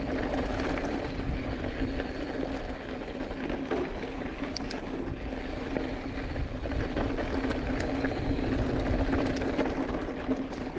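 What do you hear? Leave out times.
Giant Fathom 2 hardtail mountain bike rolling fast over a rocky, gravelly dirt trail: tyre noise on loose stones with constant small clicks and rattles from the bike, over a steady hum.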